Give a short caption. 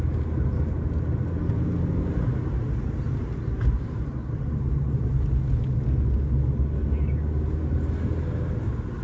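Steady low rumble of a car on the road, heard from inside the cabin.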